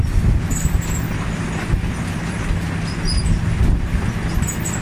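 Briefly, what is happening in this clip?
Potato harvester running: a steady low mechanical rumble and hum, with scattered knocks as potatoes tumble along its sorting conveyor.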